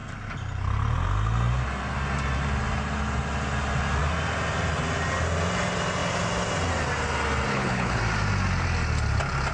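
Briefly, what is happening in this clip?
Diesel engine of a farm tractor running under load as it pulls a disc plough through dry, stony soil, its pitch rising and falling as the load changes.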